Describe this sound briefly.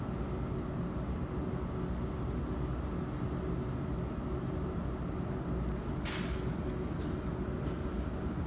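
Steady machine drone and hum, with a few light clicks and knocks.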